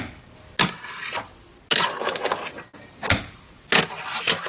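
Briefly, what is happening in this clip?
A fingerboard ridden on a wooden fingerboard ramp, making a run of sharp, irregular clacks as the deck pops and lands on the wood, with short stretches of wheels rolling between them.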